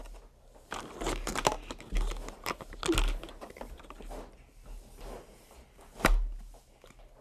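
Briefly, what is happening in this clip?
Kinetic sand being pressed and cut by hand with plastic molds and tools on a table: irregular scraping and crunching, with scattered sharp taps and low thumps on the tabletop.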